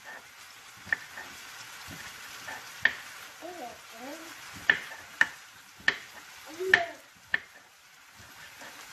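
Kitchen knife chopping pineapple on a wooden cutting board: about eight sharp, irregularly spaced knocks of the blade on the board, over the steady low sizzle of chicken pieces frying in a pan.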